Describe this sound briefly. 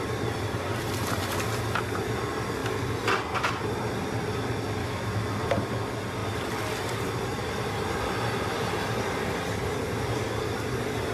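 Propane burner under a large stainless steel crawfish boiler running with a steady rushing noise while the seasoned water churns at a rolling boil.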